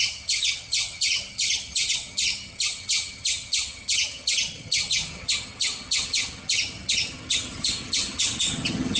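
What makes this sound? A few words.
squirrel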